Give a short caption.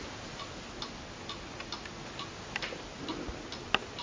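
Junghans Gewes 1950s pendulum wall clock ticking faintly and evenly as its movement runs, with a few louder single clicks in between.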